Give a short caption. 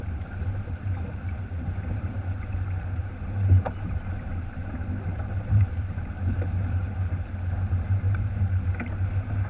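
Steady wind buffeting the microphone and water rushing along the hull of a heeled sailing keelboat under way, with a few faint clicks scattered through.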